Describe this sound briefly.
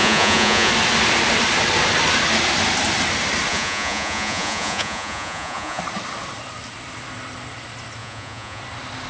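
An electric passenger train running past and pulling away, its rumble and hiss slowly fading.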